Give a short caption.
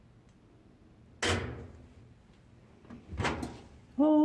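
Handling noise from a small camera being lifted out of the washer: a sharp knock.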